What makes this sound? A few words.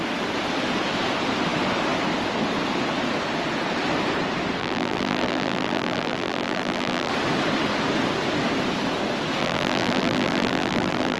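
ocean waves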